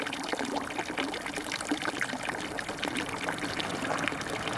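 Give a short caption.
Steady trickle and patter of water.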